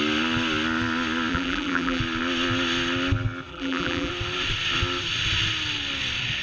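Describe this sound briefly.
Mini quad's small single-cylinder engine running hard at high revs.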